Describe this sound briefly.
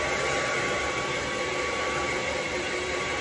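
Revlon 1875W infrared hair dryer running steadily on its warm setting: a rushing blow of air with a thin steady whine in it.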